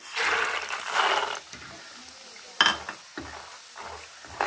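Raw peanuts tipped into hot oil in a pan, setting off a burst of sizzling for about a second and a half. A metal ladle then stirs them, knocking sharply against the pan a few times, loudest near the middle.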